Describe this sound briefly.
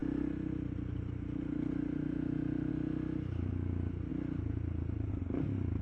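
Honda CRF300L's single-cylinder engine running on the move, its sound rising and falling with the throttle.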